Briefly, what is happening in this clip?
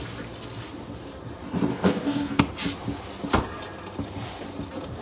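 A few knocks and clatters from kitchen work.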